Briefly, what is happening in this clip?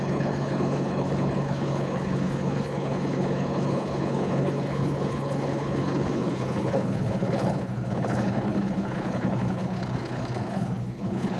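Small ride-on tandem asphalt roller with its engine running steadily as the steel drum rolls over fresh asphalt.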